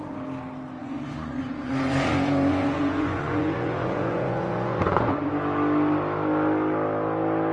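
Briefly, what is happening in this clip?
Maserati MCXtrema's 3.0-litre twin-turbo V6 racing engine accelerating hard, rising in pitch through each gear with a sharp crack and a drop in pitch at every upshift.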